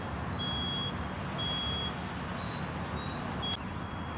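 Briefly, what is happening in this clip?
A steady low rumble of vehicle engines.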